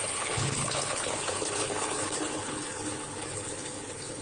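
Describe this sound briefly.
Thick tomato paste poured into hot sesame oil with fried garlic and curry leaves, sizzling and crackling.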